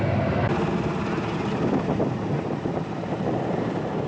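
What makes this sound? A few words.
helicopter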